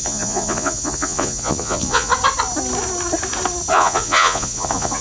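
A flock of chickens clucking while they feed, with many short taps as they peck at the feed dish. Two louder calls stand out about four seconds in.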